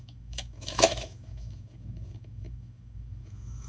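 Plastic VHS cassette being handled and turned over on fabric: a few sharp clicks and knocks in the first second or so, then faint rustling and handling noises.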